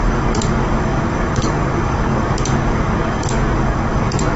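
A computer mouse clicking, five short sharp clicks about a second apart, entering characters one at a time on an on-screen keyboard.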